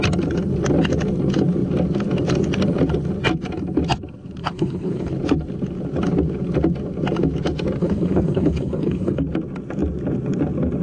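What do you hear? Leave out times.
Hail and heavy rain pelting a GoPro camera and the wet wooden porch around it: a loud, steady hiss packed with sharp ticks of stones striking, heard from a mic inside the camera.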